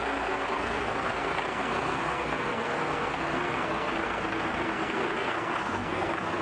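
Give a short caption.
Diesel pickup engine running steadily.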